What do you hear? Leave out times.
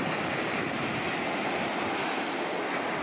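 Small ocean waves breaking at the shoreline and washing up the sand, a steady rush of surf.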